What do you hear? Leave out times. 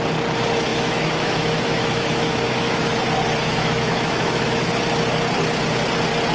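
Heavy fire-truck diesel engine idling steadily.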